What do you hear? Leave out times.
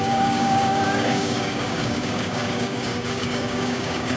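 A tractor and a forage harvester run steadily while chopping maize into a silage trailer.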